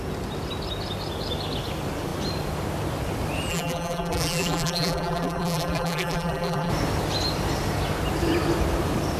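Outdoor ambience: birds chirping and calling, with a quick trill about half a second in and slurred whistles around the middle, over a steady low hum that slowly grows louder.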